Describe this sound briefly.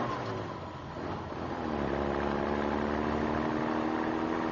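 Vehicle engine accelerating through its gears.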